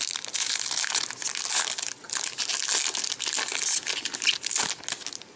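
Foil wrapper of a Yu-Gi-Oh booster pack crinkling as it is handled and torn open by hand, a dense crackle that eases off near the end.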